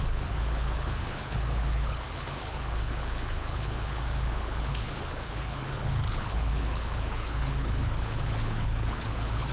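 Steady rain ambience: an even hiss of rainfall with a low rumble underneath and scattered faint ticks of drops.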